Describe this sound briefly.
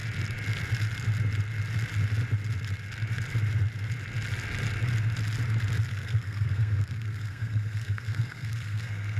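Snowmobile engine running steadily under way, heard close up from the rider's seat: a loud, constant drone with a fainter whine above it that rises and falls a little with speed.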